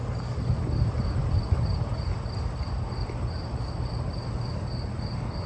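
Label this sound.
cricket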